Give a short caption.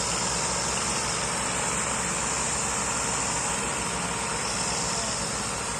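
Massey Ferguson diesel tractor engines running hard under heavy load, pulling a trolley piled with sugarcane.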